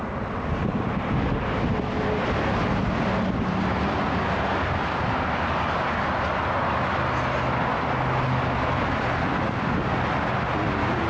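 Steady road traffic noise from passing vehicles, with wind buffeting the microphone and a faint engine hum now and then.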